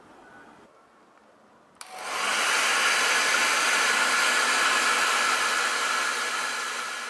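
Hair dryer switched on with a click about one and a half seconds in, then running steadily, tailing off near the end.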